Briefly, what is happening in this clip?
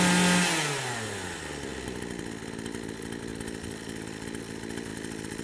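Kawasaki TJ27 two-stroke brush cutter engine idling.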